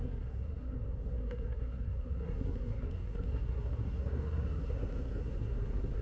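Harley-Davidson Low Rider ST's Milwaukee-Eight 117 V-twin running steadily while riding, through its stock exhaust, which gives it a tame sewing-machine sound, with wind rushing over the microphone.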